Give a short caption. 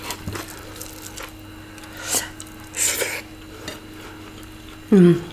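Close-up chewing and lip-smacking as a person eats rice, pork and potato by hand, with wet clicks and small crunches at irregular intervals.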